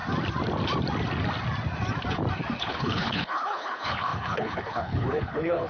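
Water sloshing and wind noise around a small paddled outrigger boat, with occasional knocks and splashes from the wooden paddle. The sound drops out briefly about three and a half seconds in.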